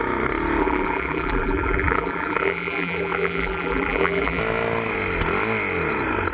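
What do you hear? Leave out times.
Dirt bike engine running hard on a steep, rough trail, the revs rising and falling again and again as the throttle is worked.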